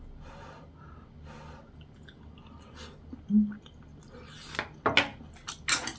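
A person eating ramen with dumplings: soft, wet chewing at first, a short 'mm' about three seconds in, then a run of sharp wet mouth smacks and clicks near the end.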